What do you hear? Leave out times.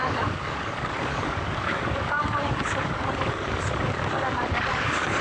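Steady running noise of a vehicle travelling along a road: engine, tyres and rushing air blend into an even hiss.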